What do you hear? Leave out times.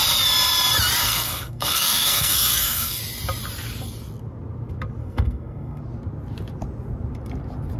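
Vintage Craftsman 315.7721 electric drill running at full speed with a high whine as it bores into a wooden board.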